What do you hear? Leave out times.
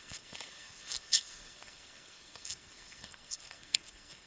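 Cross-country skis and poles on snow.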